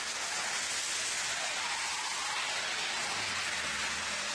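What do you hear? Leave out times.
Pickup truck driving on a wet, snowy road.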